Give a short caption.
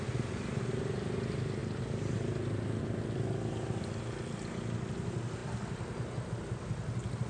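Busy road traffic: the steady engine rumble of cars and motorbikes.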